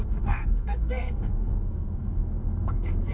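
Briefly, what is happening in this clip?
Cabin sound of a VW Golf R's turbocharged 2.0-litre four-cylinder engine and road noise while driving.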